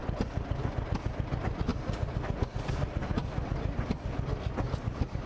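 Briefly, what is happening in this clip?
Antique tractor engine running with a rapid, even exhaust beat.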